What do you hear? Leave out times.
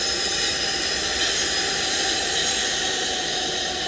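BNSF double-stack intermodal freight train passing close by.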